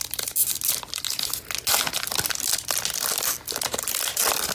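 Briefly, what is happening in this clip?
Foil wrapper of a Score football card pack crinkling and tearing as it is ripped open by hand.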